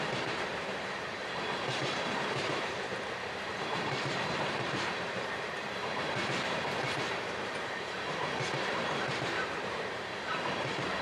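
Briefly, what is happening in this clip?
Freight train of flatcars loaded with wind turbine blades rolling past.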